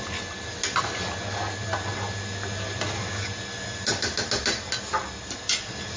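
A spoon clinking and scraping against an aluminium cooking pot while stirring sambar, with a quick run of clinks about four seconds in, over a steady low hum.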